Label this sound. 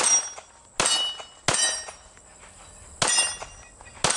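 pistol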